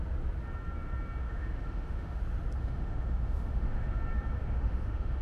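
Steady low rumble of outdoor city ambience. Faint high held tones, each about a second long, come through twice.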